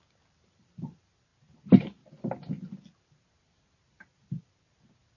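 A few short knocks and rustles close to the microphone, the loudest a sharp knock about one and a half seconds in followed by a small cluster: handling noise from a hand working a fishing rod among dry leaves.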